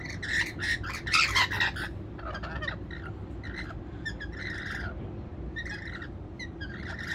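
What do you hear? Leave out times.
Rainbow lorikeets chattering at close range in runs of short calls.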